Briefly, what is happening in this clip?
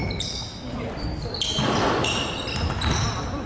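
Basketball shoes squeaking in many short chirps on a wooden gym floor, with a basketball bouncing, as players move around the court.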